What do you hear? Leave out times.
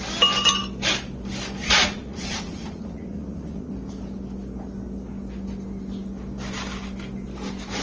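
Metal utensil scraping and knocking against a frying pan as fried chiles are lifted out of the oil.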